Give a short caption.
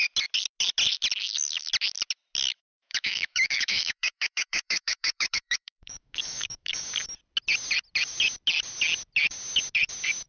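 Swiftlet lure-call recording.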